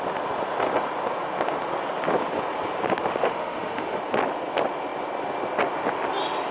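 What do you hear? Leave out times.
Wind rushing over the microphone and road noise from a motor scooter riding along a city street.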